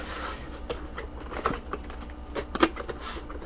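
A cardboard CPU retail box being handled and its lid closed: light scraping and rustling with small clicks, and one sharper click about two and a half seconds in.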